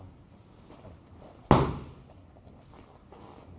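A single punch from a boxing glove smacking into a focus mitt, one sharp crack with a short echo after it.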